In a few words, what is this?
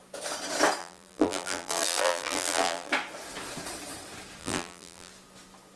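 cutlery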